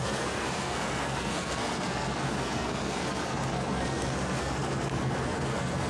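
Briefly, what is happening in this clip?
Sea Ray cruiser underway: a steady low engine drone under the rush of wind on the microphone and water along the hull.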